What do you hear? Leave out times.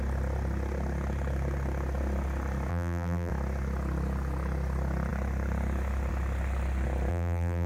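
Piper Cherokee 180's four-cylinder Lycoming engine and propeller idling steadily on the ground, a continuous low drone with no change in speed.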